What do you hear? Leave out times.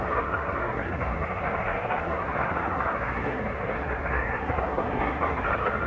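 LNER A4 Pacific steam locomotive Union of South Africa working a passenger train, its exhaust and running noise fading in and growing louder as it approaches.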